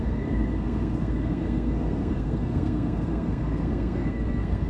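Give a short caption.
Airbus A320 cabin noise on approach: the steady rush of airflow and engines heard from a window seat.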